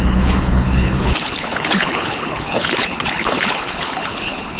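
Wind buffeting the microphone for about the first second and a half, then cutting off. After that comes a kayak paddle dipping and pulling through the water, with light splashes and scattered small knocks.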